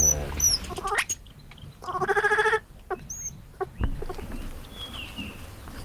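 Baby vervet monkey calling: a rapid, pulsing, stuttering call at the start and another of under a second about one and a half seconds in. Faint high bird chirps, and a few soft scuffling knocks about three and a half seconds in.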